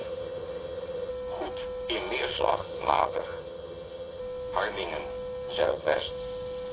listening to the wheather forecast of the netherlands coastguard at 11 p.m.
the city, the country & me: july 21, 2009
Workum, The Netherlands, 21 July 2009, ~23:00